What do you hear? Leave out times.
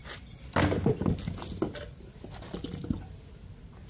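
Axe blows on a log being split for firewood.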